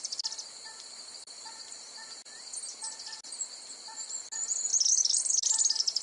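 Insects chirring steadily with birds chirping over them; the birdsong grows louder and busier from a little past the middle to near the end.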